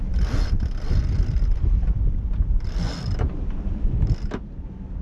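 Sailboat sheet winch ratcheting in four short spells as the genoa is unrolled and sheeted in, over a steady rumble of wind on the microphone.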